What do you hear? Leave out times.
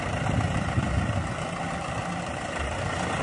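Loaded dump truck's engine running as it drives through mud, a steady low rumble.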